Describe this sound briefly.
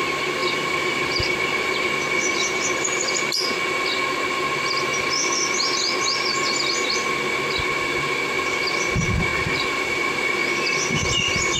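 Small birds chirping and twittering in quick runs, with a faint steady tone underneath.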